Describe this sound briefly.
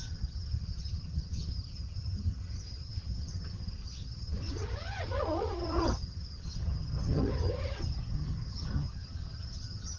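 Steady high chirring of night insects.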